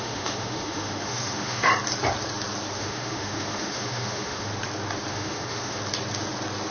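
Sliced onions sizzling steadily as they fry in oil in a non-stick wok, stirred with a spatula, with a few light taps.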